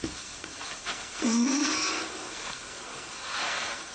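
A person's short vocal sound, one brief pitched utterance about one and a half seconds in, with a soft knock just after the start and a breathy hiss near the end.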